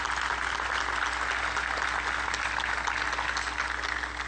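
Crowd applauding, the clapping thinning out toward the end.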